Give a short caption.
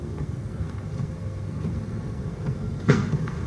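A 150-tonne mining haul truck's diesel engine running at low revs, a steady low rumble.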